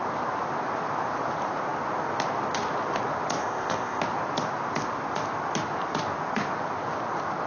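A tarp stake being driven into the ground with a run of about a dozen sharp taps, roughly two or three a second, getting louder toward the end, over a steady outdoor hiss.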